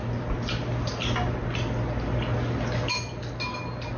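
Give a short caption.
Metal spoons clinking against bowls and a pan during a meal: several light clinks.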